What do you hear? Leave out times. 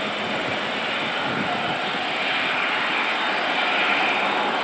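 Boeing 777-300ER's GE90 turbofan engines running at low taxi thrust as the airliner turns onto the runway.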